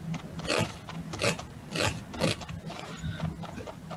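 A multi-needle felting tool stabbing through wool into a foam pad: four short, faint strokes about half a second apart.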